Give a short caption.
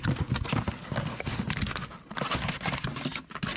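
Cardboard parts boxes being handled and pulled off a wooden shelf.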